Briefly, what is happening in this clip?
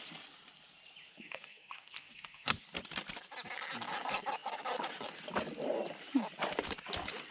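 Insects chirping in a fast, even rhythm.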